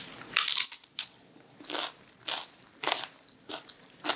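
A crisp tortilla chip bitten with a loud crunch about half a second in, then chewed in a run of softer, evenly spaced crunches.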